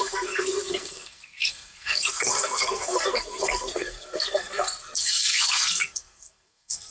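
Tap water running into a rice cooker's inner pot and splashing as a hand swirls the water inside it. The water sound stops a little after five and a half seconds in, and a couple of short clicks follow near the end.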